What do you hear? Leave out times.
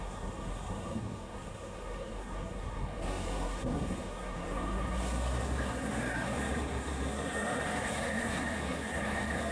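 Two-car Class 158 diesel multiple unit pulling away.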